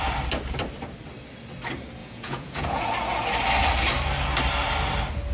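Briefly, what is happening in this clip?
Long-stored 1949 Dodge truck flathead six being cranked by its starter in several short tries with pauses between.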